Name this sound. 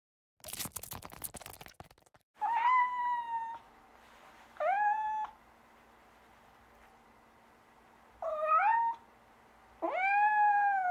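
animal calls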